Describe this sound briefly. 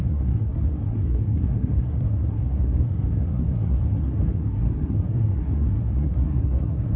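Steady low rumble inside the cabin of an Airbus A350-1000 taxiing, from its Rolls-Royce Trent XWB-97 engines at low taxi power and the aircraft rolling along the taxiway, with a faint steady hum above it.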